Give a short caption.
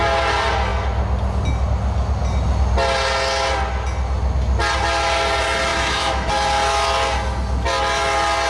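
CSX GP40-2 diesel locomotive's Nathan K5LA five-chime air horn sounded as a horn show.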